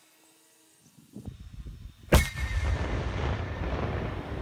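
Black-powder anvil shoot: the charge between two anvils goes off in one loud bang a little over two seconds in, launching the top anvil. A brief high ringing tone follows the bang, and a long low rumbling echo trails after it, with a low rumble also in the second before the blast.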